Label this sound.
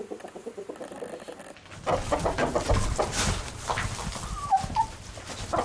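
chicken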